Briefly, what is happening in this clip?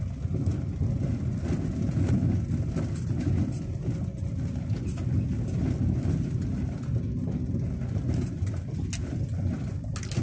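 Car engine and tyre noise heard from inside the cabin while driving slowly up a rough dirt track, a steady low rumble scattered with knocks and rattles from the bumps.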